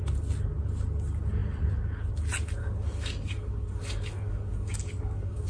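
Hands scrunching mousse through wet curly hair: soft, irregular squelching crackles, over a low steady hum.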